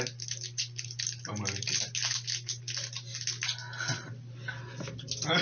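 Small plastic candy wrapper crackling in quick, irregular ticks as it is picked open by hand, over a steady low hum. A louder burst of crackling comes about five and a half seconds in.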